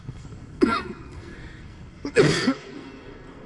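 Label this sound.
children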